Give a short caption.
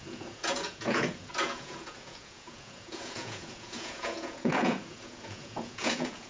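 Tennis string being woven through the main strings and pulled through the racket's grommets: irregular swishing, rubbing strokes of string on string, with an occasional sharp click.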